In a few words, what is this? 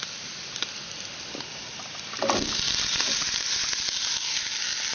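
frying pan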